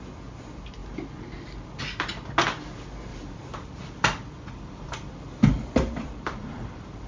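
Irregular light clicks and knocks, about nine, from a DSLR and its plastic tripod head being handled and swung round.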